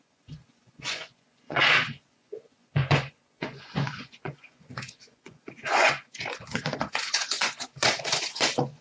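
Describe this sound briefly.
Packaging torn open and crinkled as a sealed box of hockey trading cards is unwrapped: an uneven run of tearing, rustling and crumpling.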